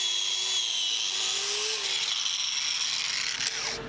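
Angle grinder running against steel, cleaning the container's corner and base plate ahead of welding: a wavering motor whine under a harsh high scrubbing hiss. It is switched off about three and a half seconds in and spins down.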